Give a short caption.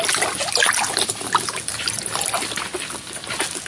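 Water sloshing and splashing.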